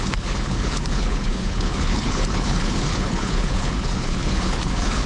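Steady noise inside a moving car: a low rumble of engine and tyres under an even hiss.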